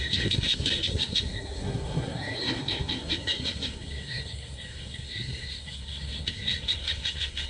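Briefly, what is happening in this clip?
Rice-field ambience of small calling animals.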